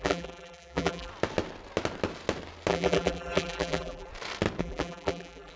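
Fireworks display: a string of sharp bangs from bursting aerial shells, a few every second at uneven spacing, with a rapid cluster about two and a half seconds in followed by a short hissing crackle.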